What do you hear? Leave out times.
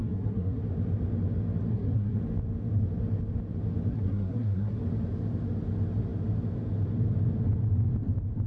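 Diesel engine of a 2011 VW CrossPolo with 7-speed DSG automatic, running steadily at low speed with tyre and road noise, heard from inside the cabin.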